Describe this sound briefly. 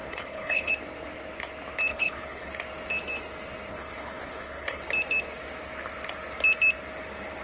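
Handheld infrared thermometer beeping again and again as it takes readings: short high beeps, often in quick pairs, with sharp clicks between them, over a steady faint hum.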